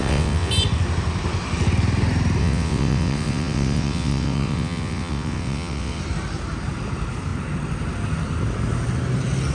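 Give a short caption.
Road traffic with motorcycles passing close by, their engines swelling and fading one after another over a steady background of traffic noise.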